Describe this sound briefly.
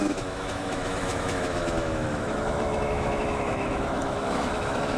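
Yamaha YZ85 two-stroke dirt bike engine running while ridden, its pitch rising and falling with the throttle.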